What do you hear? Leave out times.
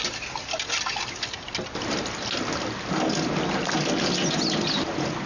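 Tap water running into a campground washing sink.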